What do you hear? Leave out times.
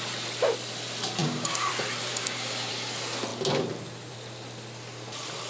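Tap water running hard into a sink while broccoli florets are rinsed in a plastic basket, with scattered knocks and rustles of the florets.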